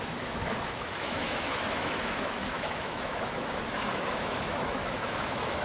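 Rough sea surf breaking in a small rocky cove: a steady rushing wash of waves.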